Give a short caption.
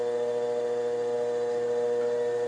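Electric potter's wheel motor running at a steady speed: a continuous, unchanging hum.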